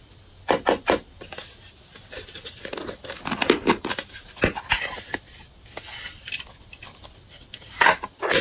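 Hard plastic heart-shaped makeup palette being handled and opened: three quick sharp clicks about half a second in, scratchy rustling and tapping against the plastic in the middle, and two louder snaps near the end.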